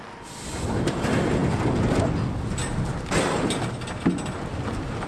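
Hardwood logs sliding out of a tipped shipping container and tumbling onto the ground: a rumbling slide that builds about half a second in, with heavy wooden knocks and thuds, the loudest a little past the middle.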